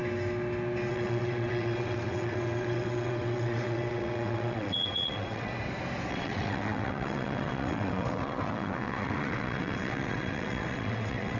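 Electric drive motor of a Droptail power tailgate spoiler running with a steady hum, then winding down and stopping about four and a half seconds in, followed by two short high beeps. After that comes a rush of noise that swells and fades over a few seconds.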